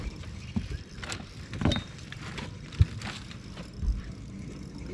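Footsteps and knocks on a bass boat's deck as the landing net is picked up for a hooked fish, with a sharp knock about three seconds in standing out from the rest.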